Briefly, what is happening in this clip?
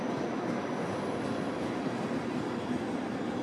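Locomotive-hauled night train rolling slowly past along the platform.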